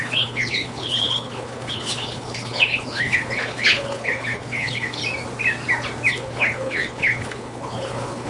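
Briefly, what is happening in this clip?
Small birds chirping in several quick runs of short, falling notes, over a steady low hum.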